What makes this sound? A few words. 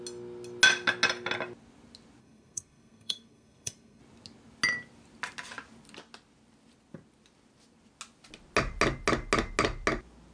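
plastic packaging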